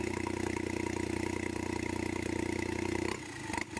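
Daihatsu EB-20 550cc turbocharged three-cylinder engine idling steadily, then cutting out about three seconds in as it runs out of fuel: only the carburettor bowl had been filled, with no fuel line connected. A few short knocks follow as it stops.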